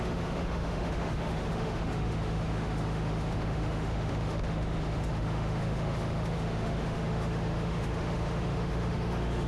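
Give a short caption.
Harley-Davidson Sportster 1200's air-cooled V-twin engine running steadily at cruising speed, with a constant rush of wind and road noise.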